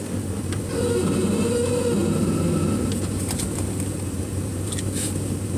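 Steady low hum inside a parked car's cabin, louder for a couple of seconds from about half a second in, with a few light clicks and taps.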